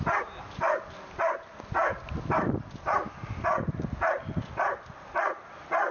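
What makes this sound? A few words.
dog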